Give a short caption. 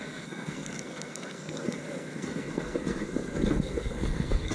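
Footsteps and rubbing and knocking on a body-worn action camera as the wearer walks along a muddy dirt track carrying a fishing rod. It grows louder.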